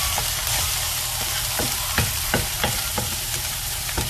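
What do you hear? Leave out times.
Sliced shiitake mushrooms, onion and carrot sizzling steadily in a frying pan while being stir-fried with a wooden spatula, which clicks and knocks against the pan now and then.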